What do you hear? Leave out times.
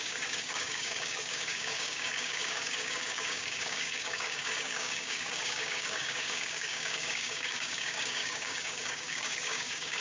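Hot oil sizzling and crackling steadily around a whole pork knuckle being deep-fried for crispy pata and lifted out of the pot.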